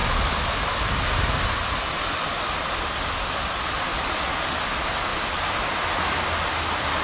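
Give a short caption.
Steady splashing hiss of a pond fountain's jet falling back into the water.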